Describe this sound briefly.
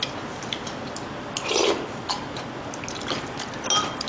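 Metal spoon clinking and scraping against a small glass bowl of soup during eating: scattered light clinks.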